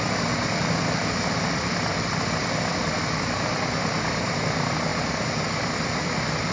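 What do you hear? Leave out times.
B-17 bomber's four Wright R-1820 Cyclone radial engines running together at a steady, loud idle, just after startup.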